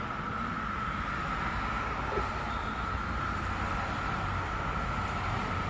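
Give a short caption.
Chorus of periodical cicadas: a steady, unbroken high-pitched drone that does not let up, over a low rumble.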